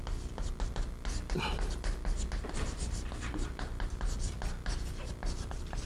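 Chalk tapping and scratching on a chalkboard as Chinese characters are written stroke by stroke: faint, quick, irregular clicks throughout. A short, faint vocal murmur comes about one and a half seconds in.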